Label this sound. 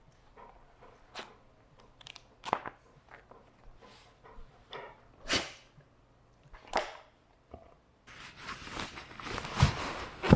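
dog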